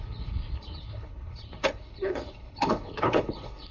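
Several sharp clicks and knocks of hands working plastic parts and clips in a car's engine bay, the loudest about two and a half seconds in.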